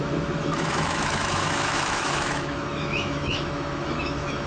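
Vintage sewing machine running, stitching a pintuck for about two seconds before it stops.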